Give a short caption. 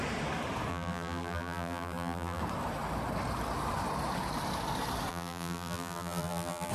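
Road traffic: cars passing one at a time on the street alongside, each swelling and fading.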